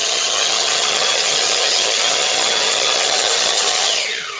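DeWalt chop saw (miter saw) motor and blade running at full speed with a loud, steady whine as the blade is brought down through a piece of scrap wood. About four seconds in the trigger is released and the motor winds down, its pitch falling.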